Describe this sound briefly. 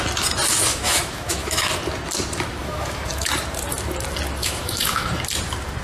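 Close-miked chewing and wet mouth sounds of a person eating spicy braised crucian carp with eggplant. Many short smacks and clicks follow one another irregularly.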